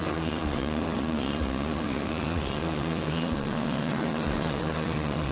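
Light single-engine propeller plane's piston engine running steadily with propeller noise, heard inside the cockpit.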